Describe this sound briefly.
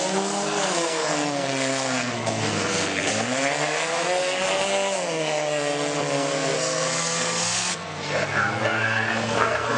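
Demolition derby cars' engines revving up and falling back over and over as the cars drive and ram on a dirt arena.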